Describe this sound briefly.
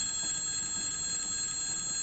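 Lastochka electric multiple unit running away along a curved track, its running noise topped by several steady high-pitched ringing tones.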